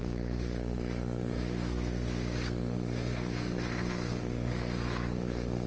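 A cloth wiping a milling machine's table and the bottom of a vise: a series of soft, irregular swishes over a steady low hum.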